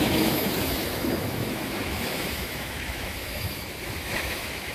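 Sea water washing and lapping against the rocks below, with wind blowing on the microphone.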